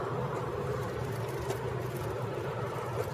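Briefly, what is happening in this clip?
Street traffic and road noise heard from a camera mounted on a moving bicycle.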